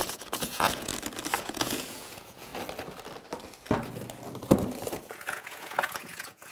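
Packaging crinkling and rustling as it is handled during unboxing, with scattered knocks and clicks, the sharpest a little under five seconds in.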